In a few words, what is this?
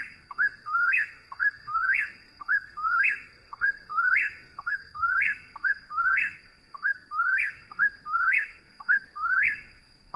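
whip-poor-will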